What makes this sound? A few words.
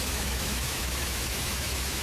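running water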